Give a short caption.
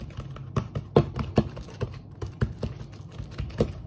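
Fingertips and palms patting and pressing oiled msemen dough flat on a wooden worktop.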